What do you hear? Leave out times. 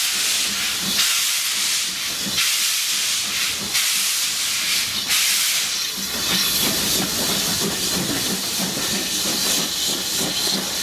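Steam locomotive hauling a train, heard from a carriage window.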